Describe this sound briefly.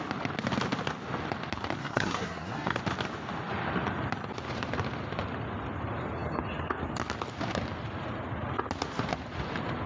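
Large aerial fireworks display: a continuous barrage of shell bursts, with many sharp bangs coming in quick, irregular succession over a dense rumble.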